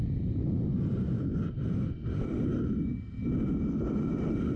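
Electric leaf blower running hard with a steady whine, its air blast hitting the microphone and filling it with heavy wind rumble. The rumble dips briefly twice in the middle as the blast shifts.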